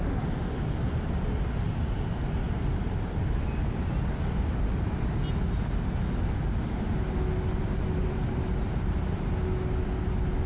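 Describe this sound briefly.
Steady road traffic from a busy city intersection, heard from high above the street as one continuous wash of passing vehicles.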